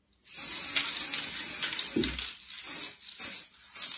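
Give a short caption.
Aerosol spray-paint can hissing in short bursts, on and off, as red paint goes onto bench grinder housing parts.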